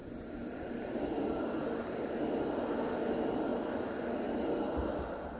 Soundscapes > Urban
A sound of a tram passing by. The sound was recorded from Tampere, next to the tracks on the street. The sound was sampled using a phone, Redmi Note 10 Pro. It has been recorded for a course project about sound classification.